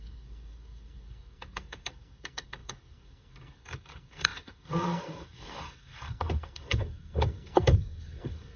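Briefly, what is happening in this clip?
Clicks and knocks from a BYD Tang's cabin buttons and switches being pressed, with stretches of hum from the small electric motors that work its powered windows, roof and seats.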